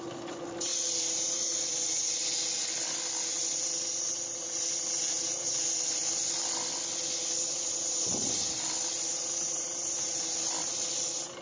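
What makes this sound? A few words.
wood lathe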